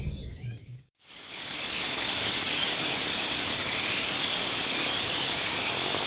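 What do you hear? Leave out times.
Outdoor ambience of insects and birds: a steady high insect drone with scattered short bird chirps over a constant hiss.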